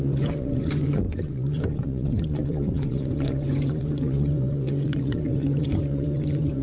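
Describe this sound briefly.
Water splashing with scattered knocks as a hooked kingfish (narrow-barred Spanish mackerel) thrashes at the surface beside a kayak, over a steady low hum.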